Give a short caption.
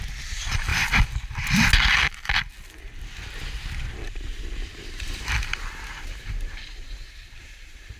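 Wind buffeting an action camera's microphone while riding down a groomed ski slope, with the steady scrape of a board or skis sliding over packed snow.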